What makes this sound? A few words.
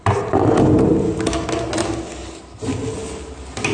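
knocking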